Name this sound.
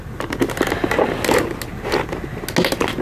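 plastic packaging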